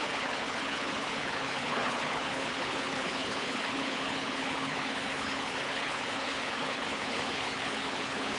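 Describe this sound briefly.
Steady, even hiss with a faint low hum underneath and no speech, the constant background noise of the room.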